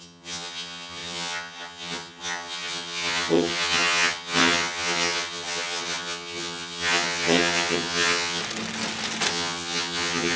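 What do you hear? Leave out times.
Cardboard box and packing handled, with scattered knocks and rustles.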